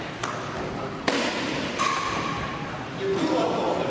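A kick striking a handheld kicking paddle, one sharp smack about a second in, over background chatter.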